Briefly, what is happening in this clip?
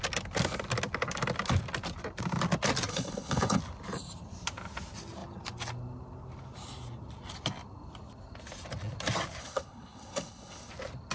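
Plastic dashboard trim on a Mercedes-Benz W166 ML350 being pried loose with a plastic trim tool: scattered scraping, with sharp clicks and snaps as the retaining clips let go.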